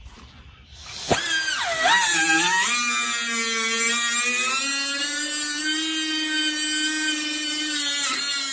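A cut-off grinder starts about a second in and runs as a high whine. Its pitch dips briefly as the wheel bites into metal, then it holds steady while it cuts.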